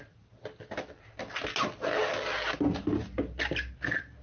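Cling film crinkling and rustling as hands press and smooth it over a stainless steel bowl, with scattered light clicks and taps.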